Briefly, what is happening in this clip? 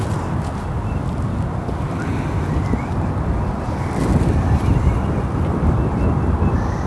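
Wind rumbling on the microphone.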